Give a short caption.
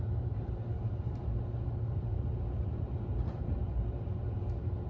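Steady low rumble of a Meitetsu limited express train running, heard from inside the passenger car, with a faint steady hum and a couple of light clicks.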